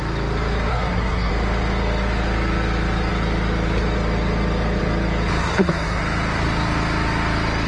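Pressure washer's gas engine running steadily, with a brief knock about six seconds in.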